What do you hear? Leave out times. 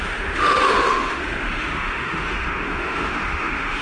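Steady hiss of shallow seawater washing at the shore.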